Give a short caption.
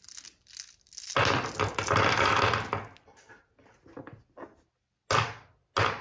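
Steel-cased .380 ACP cartridges clinking and clattering as they are handled and slid about on a wooden table and pushed into a plastic cartridge tray, in short irregular clicks and knocks.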